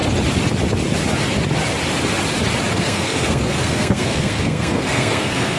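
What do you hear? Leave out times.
Typhoon wind with driving rain, a dense, steady rush with heavy wind buffeting on the microphone.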